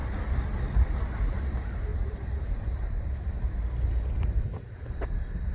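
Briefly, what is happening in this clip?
Steady high-pitched chorus of crickets over a constant low rumble, with a few faint clicks.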